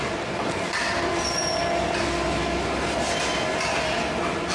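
Steady room noise of a fast-food restaurant: a low rumble from fans and the kitchen extraction, with a few faint knocks and clinks from the kitchen.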